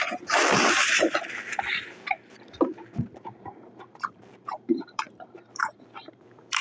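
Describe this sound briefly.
A person chewing crunchy food close to the microphone.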